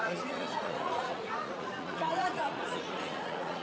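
Crowd chatter: many voices talking over one another at once in a large, busy hall.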